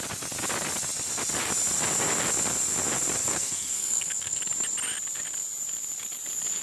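Jensen Model 70 steam engine's boiler whistle blowing a steady high whistle over the hiss of escaping steam, its valve opened all the way to blow off the boiler pressure.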